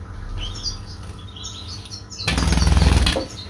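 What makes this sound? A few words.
lovebird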